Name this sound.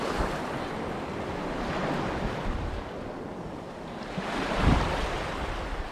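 waves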